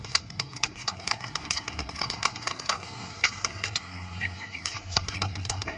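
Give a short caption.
A metal spoon clinking and scraping against a metal bowl, stirring a thick paste of yogurt, yeast and honey.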